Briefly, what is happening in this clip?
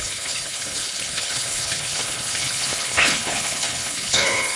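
Potato sticks and cauliflower florets sizzling steadily in hot oil in an aluminium kadai.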